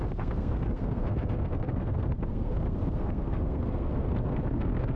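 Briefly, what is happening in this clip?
Steady wind buffeting the microphone of a jet boat running at speed, over the rush of river water and the boat's engine.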